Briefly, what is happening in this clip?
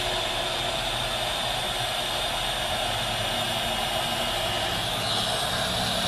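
Ryobi cordless heat gun running, its fan blowing steadily with a faint high whine, aimed at the winch's red power wire and its crimped terminal.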